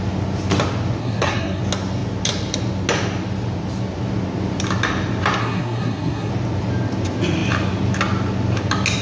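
Sharp metal clicks and clinks of steel wrenches against the axle nut and axle of an electric scooter's rear hub motor, about nine separate knocks at uneven intervals over a steady low hum.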